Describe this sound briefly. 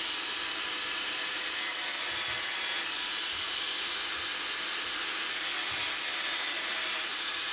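Electric angle grinder starting up and cutting into a steel plate, its motor running with a steady high whine over the cutting noise.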